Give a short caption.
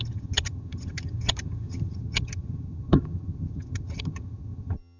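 Kitchen scissors snipping through raw cod roe sacs.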